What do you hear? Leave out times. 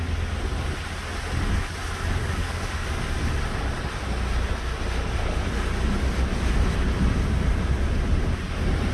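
A car driving slowly along a rough, muddy dirt track, heard from inside the cabin: a steady low rumble of engine, tyres and jolting bodywork, with some wind noise on the microphone.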